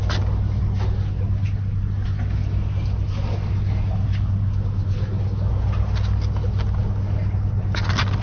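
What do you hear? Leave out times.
Steady low mechanical hum, with scattered light clicks and knocks over it.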